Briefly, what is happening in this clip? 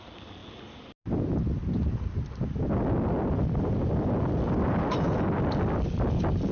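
Wind buffeting the microphone of a moving follow camera, loud and rough, with a few light clicks and rattles from bikes rolling over paving slabs.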